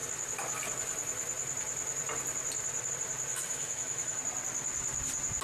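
A high, steady, rapidly pulsing insect trill. A few light clicks of a metal slotted spoon against the pan, and a louder metal clatter near the end.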